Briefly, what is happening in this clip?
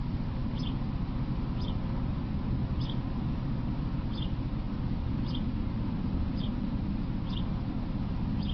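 A small animal chirping.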